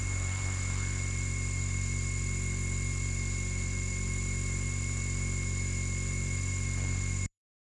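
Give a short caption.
Align T-Rex 450 electric RC helicopter's brushless motor and gears whining steadily, with rotor noise, picked up by a small camera mounted on the helicopter.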